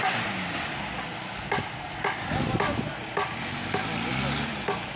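Off-road jeep engine running faintly in the background, overlaid by about seven sharp clicks at uneven intervals of roughly half a second.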